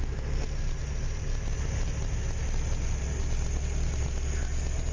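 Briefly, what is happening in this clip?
Engine and tyre noise heard from inside a vehicle driving on a rough dirt road.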